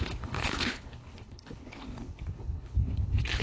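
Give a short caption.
A cardboard shipping box wrapped in plastic film and packing tape being handled and cut open, in several separate bursts of crinkling and scraping.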